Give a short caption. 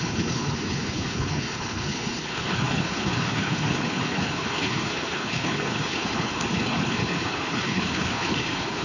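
Diesel-electric Class 230 D-Train's underfloor diesel generator engines running steadily at standstill, a constant humming drone.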